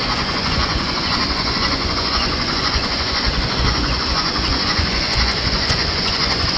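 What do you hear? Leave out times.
Model railway train running along the layout track, heard from on board.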